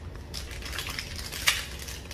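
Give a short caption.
A Panini Prizm trading-card pack's foil wrapper being handled and torn open, with a run of sharp crinkles and crackles.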